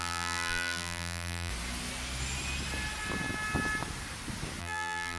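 Congested city street traffic: vehicle horns honk three times in long blasts over the low rumble of engines, a city bus among them.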